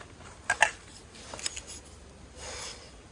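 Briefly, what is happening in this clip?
Knife blade shaving a piece of wood: a few light scrapes.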